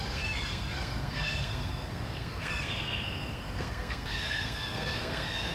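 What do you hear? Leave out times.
Monkeys calling.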